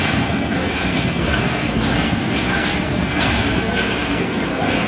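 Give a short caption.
Steady rumbling background noise with faint voices of people mixed in.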